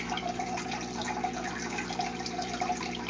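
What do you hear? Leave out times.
Aquarium water trickling and bubbling steadily, the running sound of the tank's filter, over a steady low hum.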